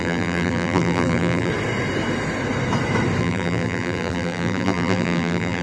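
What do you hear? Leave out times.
Container freight train rolling past at close range: the steady rumble and clatter of wagon wheels on the rails.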